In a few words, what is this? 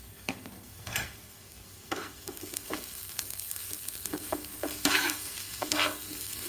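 stirring pan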